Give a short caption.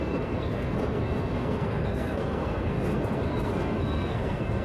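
Empty covered hopper cars of a freight train rolling past on steel rails: a steady rumble of wheels on track, with a faint high wheel squeal coming and going.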